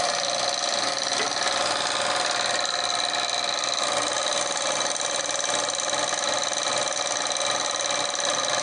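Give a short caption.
An engine running steadily, a constant hum with several held tones that does not change.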